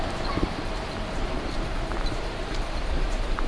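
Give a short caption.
Footsteps on a paved lane, an irregular run of short clicks from walking.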